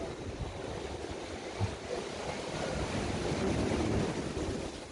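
Ocean surf washing in, with wind buffeting the microphone. The wash swells to its loudest about three and a half to four seconds in, then eases.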